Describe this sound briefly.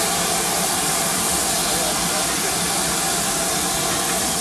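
Steady hiss of steam from a steam locomotive standing at a platform, with a few faint steady tones under it.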